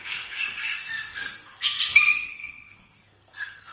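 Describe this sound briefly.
Parrots giving rapid, pulsing squawks and chatter in quick runs.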